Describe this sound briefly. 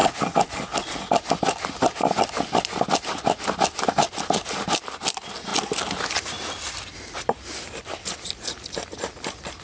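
Axe blade hewing a split wooden plank.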